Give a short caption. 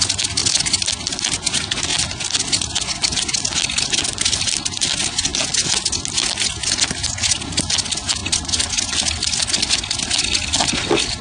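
Folded paper origami units rustling and clicking as they are handled and pushed together, a dense run of rapid crackles with a few louder snaps.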